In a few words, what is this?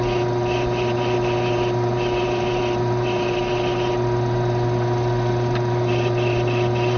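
lathe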